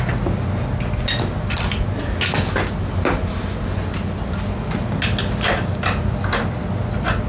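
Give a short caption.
Metal hand tools clinking and clicking as a T-handle socket wrench works on the front brake of a Honda PCX125 scooter.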